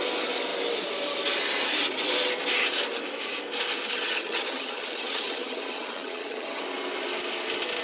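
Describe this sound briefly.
Hand grinder grinding steel on a bulldozer push arm, a continuous abrasive grinding whose pitch wavers as the disc bears on the metal.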